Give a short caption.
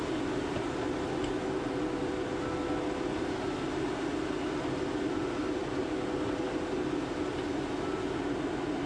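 Heavy logging machinery running steadily: a diesel engine's continuous drone with a faint steady whine above it, heard from inside a machine cab.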